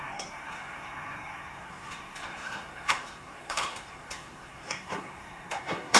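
Steady hum with a scatter of irregular sharp clicks and knocks: one about half a second in, then a run of them in the second half, the loudest about a second before the end.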